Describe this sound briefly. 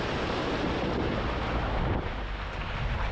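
Jeep driving along a rough dirt trail, its engine and tyre noise mixed into heavy wind rushing over the microphone.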